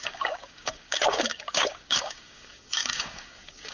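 A hooked burbot being hauled up by hand through a hole in lake ice: several sharp wet clicks and splashes from the line and the water in the hole, the strongest just over a second in.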